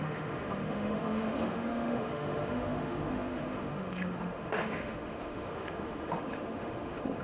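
Close-up eating sounds: chewing and soft wet mouth noises. About four and a half seconds in there is one sharp click, followed by a few lighter clicks.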